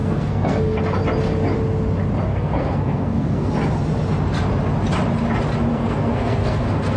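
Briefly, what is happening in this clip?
Hitachi amphibious excavator's diesel engine running steadily under working load, with a hydraulic whine that comes and goes as the arm moves, and a few sharp knocks.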